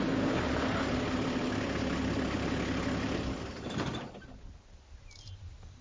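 A safari game-drive vehicle's engine running steadily with a low hum. It stops abruptly about four seconds in, leaving a quiet outdoor scene with a few faint bird chirps.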